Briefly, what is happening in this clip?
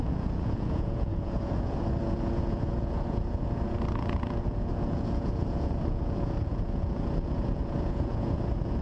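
CCM R30 supermoto's Suzuki-derived 644 cc single-cylinder engine running at a steady cruise, heard close from the bike-mounted camera, with wind rushing over the microphone.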